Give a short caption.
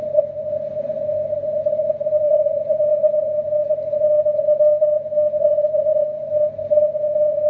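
Shortwave receiver in CW mode on the 80 m band: noisy hiss squeezed through a narrow filter into a steady tone around 600 Hz, with a weak Morse code signal in the noise.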